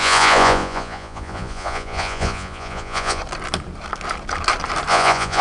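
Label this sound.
plastic wrap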